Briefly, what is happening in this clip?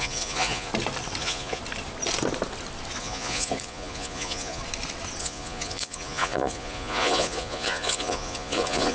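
Scattered knocks and clinks of ingredients and utensils being handled and set down.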